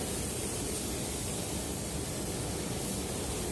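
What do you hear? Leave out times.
Paint spray gun hissing steadily as it lays matte clear coat over a car body. The hiss breaks off briefly several times.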